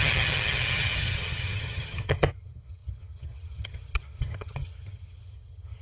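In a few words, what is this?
wind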